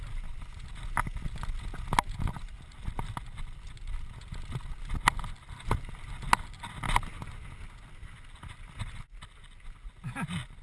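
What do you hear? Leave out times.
Mountain bike riding fast down a rough grass and dirt trail: a steady low rumble of wind and tyres, with frequent sharp knocks and rattles as the bike hits bumps.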